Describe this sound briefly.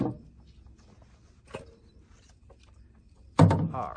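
Scattered knocks and bumps from a frog gig and a speared bullfrog being handled in a canoe.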